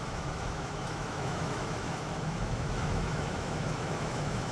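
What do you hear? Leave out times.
Torrential rain pouring steadily, a dense, even hiss of falling water with no let-up.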